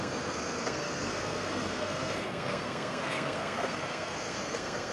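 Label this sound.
truck engine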